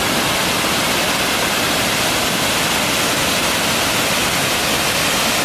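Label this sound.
dam spillway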